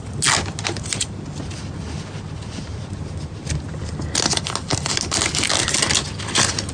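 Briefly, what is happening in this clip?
Small plastic cosmetic jar of jelly blusher being unscrewed and unsealed by hand.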